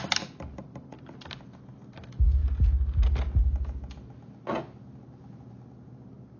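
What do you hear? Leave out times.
Film sound of objects being handled: a string of thuds, knocks and clicks.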